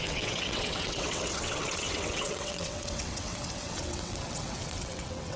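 Hot oil in a wok sizzling, with many small crackles over a steady hiss.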